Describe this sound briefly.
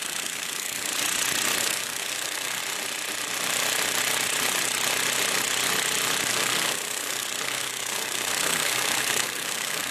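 Harbor Freight cordless impact wrench hammering continuously on the forcing screw of a bearing press, pulling a new front wheel bearing into the steering knuckle.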